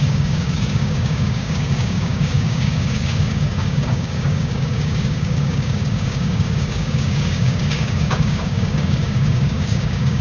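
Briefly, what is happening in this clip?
Steady low machine hum with no change in pitch, with a few faint clicks now and then.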